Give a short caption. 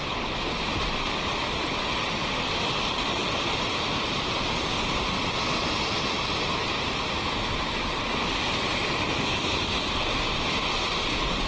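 Steady rushing of whitewater in a river.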